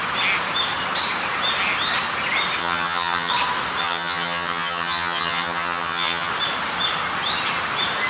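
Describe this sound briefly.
Birds chirping in many short, quick calls throughout, over a steady hiss.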